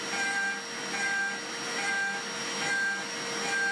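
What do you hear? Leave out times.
Home-built CNC milling machine's spindle running at 12,000 rpm with a small end mill cutting steel: a steady high whine.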